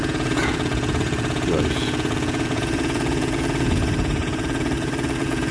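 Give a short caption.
Boat engine running steadily.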